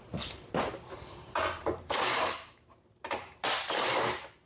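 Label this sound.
impact driver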